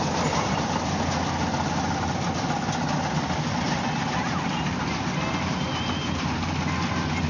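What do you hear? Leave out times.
Malkit 997 combine harvester running steadily as its header cuts standing wheat: a loud, even machine sound with a strong low hum.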